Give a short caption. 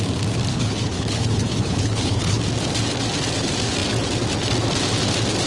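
Heavy downpour beating on a car's windshield and roof, heard from inside the moving car. Under it runs a steady low rumble from the car on the wet road.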